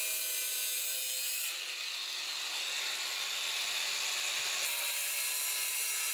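A power tool running steadily with a whine, its sound changing about one and a half seconds in and again about four and a half seconds in.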